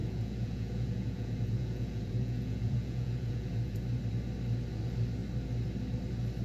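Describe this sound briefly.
Steady low hum and rumble that does not change.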